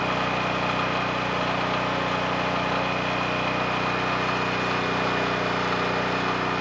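Generac GP3250 portable generator's engine running at a steady, even speed, with a thin high whine over it.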